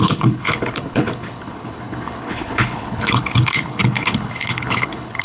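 Sharp metallic clicks and small scrapes of a steel screwdriver prying a hard drive's head actuator arm against the pull of its voice-coil magnet. They come in a cluster at the start and another from about three and a half seconds in.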